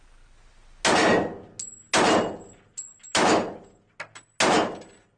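Four pistol shots from a Smith & Wesson E-Series 1911, about a second apart, each echoing off the concrete walls of a small indoor range. Lighter metallic clinks fall between and after the shots.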